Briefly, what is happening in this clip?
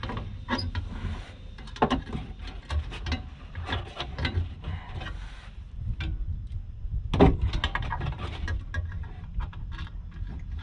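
Hand ratchet wrench clicking in short runs as a sway bar bracket bolt is turned.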